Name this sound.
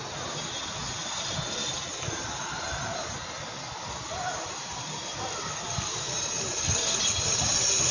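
fire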